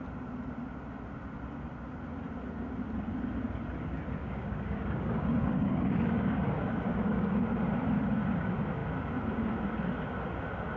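GWR King class steam locomotive 6024 King Edward I running at speed with its train, its four-cylinder exhaust a steady purr echoing back across the water. The sound grows louder about halfway through as the engine draws nearer.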